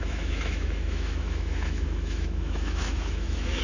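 Steady low hum inside a car cabin, with faint rustling of clothing as the person shifts in the seat.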